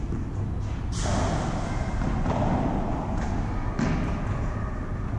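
Padel ball hits during a rally on a glass-walled court: four sharp, echoing hits, the loudest about half a second in, over a steady low rumble.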